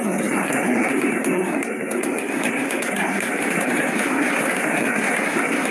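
Audience applauding in an ice rink arena: a steady patter of many hands clapping.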